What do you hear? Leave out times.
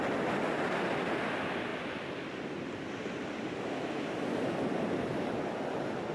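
Atlantic surf breaking on a sandy beach.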